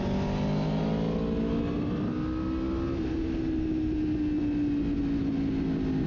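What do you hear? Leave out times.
Aprilia RSV4 Factory's V4 engine heard from on board the moving motorcycle, its pitch climbing and dropping back several times as it accelerates and shifts or rolls off the throttle, over a steady rush of wind noise.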